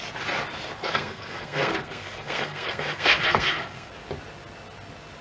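Long bread knife sawing through a baked cozonac (sweet bread loaf) on a wooden board: a run of soft, scratchy back-and-forth strokes through the crust and crumb that stop about three and a half seconds in.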